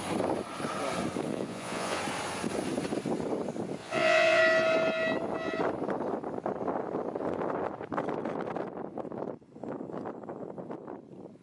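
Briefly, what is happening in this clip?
Passenger train passing close by on the rails, sounding its horn.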